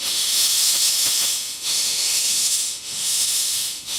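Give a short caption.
Miniature 381 mm-gauge steam locomotive starting away, steam chuffing and hissing from its cylinders with the drain cocks open. After one long first blast the chuffs come closer together as it gathers speed.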